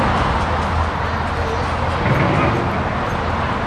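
Steady outdoor background noise: a constant low rumble under an even hiss, with faint voices in the background.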